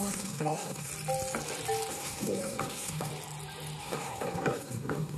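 Chopped onion sizzling in hot oil in a small nonstick saucepan as it is browned, with a wooden spatula stirring and scraping it around the pan bottom.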